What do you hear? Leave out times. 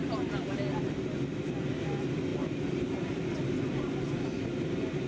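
Steady cabin noise of an Airbus A320-family jet airliner on its approach, the engines and rushing air heard from a window seat as a constant deep rumble. Indistinct passenger voices murmur faintly over it.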